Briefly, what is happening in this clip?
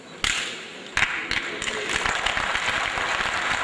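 A chamber of legislators applauding.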